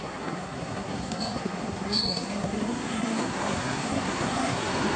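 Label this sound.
miniature train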